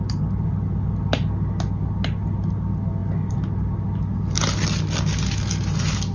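Plastic piping bag crinkling as it is squeezed to pipe choux pastry dough, a few faint clicks in the first half and dense, continuous crinkling from about two-thirds in.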